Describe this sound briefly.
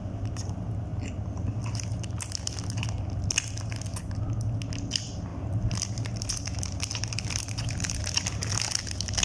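Close-up chewing of soft bread.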